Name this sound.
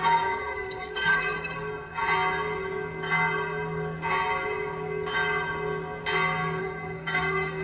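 bell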